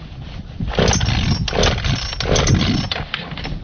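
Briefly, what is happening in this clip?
Repeated pull-cord starting attempts on a two-stroke chainsaw.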